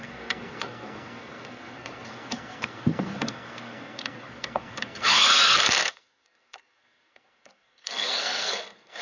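Light clicks and rustling of plastic intake parts being handled. Then a cordless power driver with a socket extension drives in a mounting bolt: one longer whining burst about five and a half seconds in, and three short bursts near the end as the bolt is snugged down.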